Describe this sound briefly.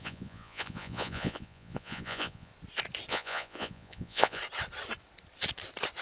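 Cleaver chopping a raw eel into chunks on a wooden chopping block.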